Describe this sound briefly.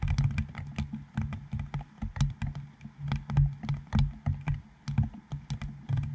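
Raindrops striking the plastic dome port of a GoPro Hero7: a dense, irregular patter of close taps, each with a dull low thud.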